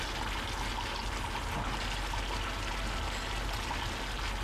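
Chicken karahi gravy simmering and frying in a steel kadhai over a high gas flame: a steady bubbling hiss with scattered small pops.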